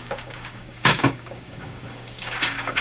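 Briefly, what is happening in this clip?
Handling noise at a desk.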